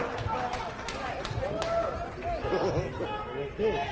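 Indistinct chatter of several voices in a large room, with a few light clicks about a second or two in.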